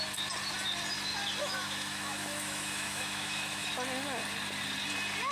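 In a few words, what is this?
voices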